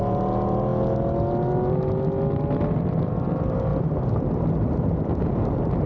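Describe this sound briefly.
Yamaha YZF-R1's inline-four engine through an aftermarket GP exhaust, heard while riding.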